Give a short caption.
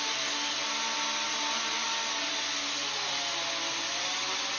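Truck-mounted Link-Belt crane running steadily with its boom in a fallen tree, its engine and hydraulics giving a whine that slowly rises and falls in pitch.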